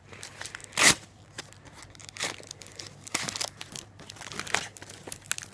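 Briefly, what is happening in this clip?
Foil wrapper of a Pokemon card booster pack crinkling and crackling in the hands in irregular short bursts.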